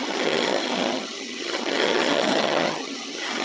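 A hand pressing and squeezing into loose cornstarch powder in a plastic tub, giving a soft crunching that swells with each press. The loudest press comes a little past the middle.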